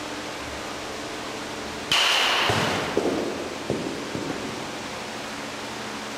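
A metal bat hits a pitched baseball with a sudden ringing ping about one and a half seconds in, which fades over the next second. A couple of sharp knocks follow, the ball striking the cage. A steady hiss lies under it all.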